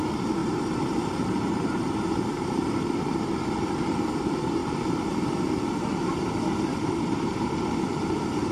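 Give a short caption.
A loud, steady mechanical drone that runs without a break or change in level.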